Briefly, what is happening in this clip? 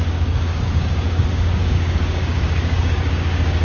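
Steady low rumble and noise of a large open construction site, with heavy machinery present.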